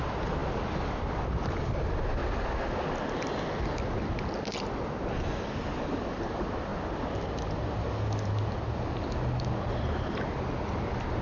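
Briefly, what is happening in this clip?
Stream water running, a steady rush.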